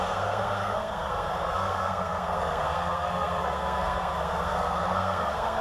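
Blade 350 QX quadcopter's four electric motors and propellers whining close up, the pitch rising and falling as the throttle changes, with a dip about five and a half seconds in.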